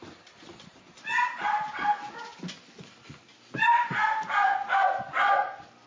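A dog barking in two quick bouts of high yelping barks, one about half a second in and one about three and a half seconds in, with scattered knocks and footfalls beneath.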